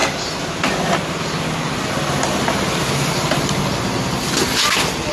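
Epson L3110 inkjet printer's mechanism running with a faint, steady low whir and a few light clicks as it starts a black copy, then a couple of sharp knocks near the end.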